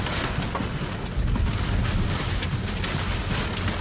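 Hail pelting a pickup truck's roof and windshield, heard from inside the cab: an irregular patter of sharp clicks over the steady rush of the storm and a low road rumble from the moving truck.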